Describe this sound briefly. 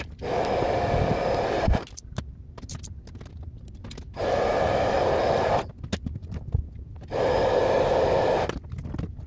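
Vinyl wrap film being laid onto a golf cart's plastic body panel: scattered scraping, crinkling and tapping of the film.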